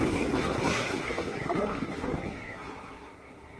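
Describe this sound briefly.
GE C36-7i diesel-electric locomotive running light past at close range: its diesel engine running under power and its wheels clicking over the rail joints.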